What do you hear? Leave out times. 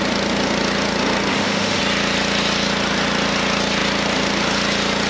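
Pressure washer running: a steady motor hum under the constant hiss of the water jet spraying over the engine bay.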